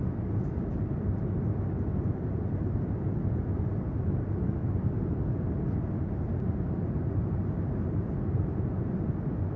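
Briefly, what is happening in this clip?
Steady cabin noise of an Airbus A330-900neo in flight, a low drone of engines and rushing air.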